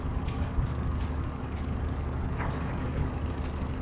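An engine's steady low hum, with a few faint clicks on top.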